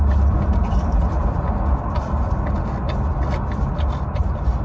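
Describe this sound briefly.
An exhaust oxygen sensor being unscrewed by hand from its threaded boss after an impact tool broke it loose: a handful of sharp metallic clicks and taps from the sensor and its cable.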